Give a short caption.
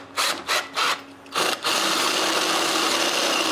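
Handheld drill with a tapered step bit boring through the metal wall of a homemade water-cooled Briggs & Stratton engine block. It runs in many short trigger bursts and a few longer steady runs.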